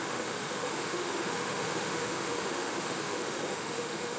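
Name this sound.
sewing machine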